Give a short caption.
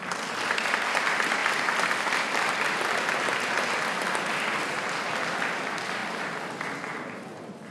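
Audience applauding.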